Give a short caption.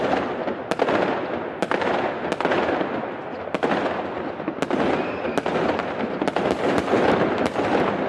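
Fireworks going off without a break.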